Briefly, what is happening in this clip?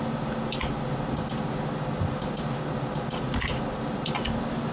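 Computer mouse and keyboard clicks, scattered and irregular, a few of them sharper than the rest, over a faint steady hum.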